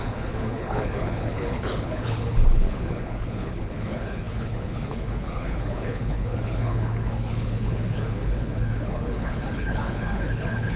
Walking in the subway station, Binaural recording, Zoom H6+ Soundman OKM II